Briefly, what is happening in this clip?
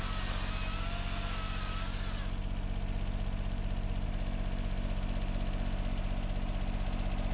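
John Deere 755 compact tractor's three-cylinder diesel engine running steadily.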